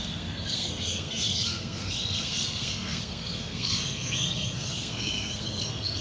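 Birds chirping, with many short, overlapping calls, over a low steady hum.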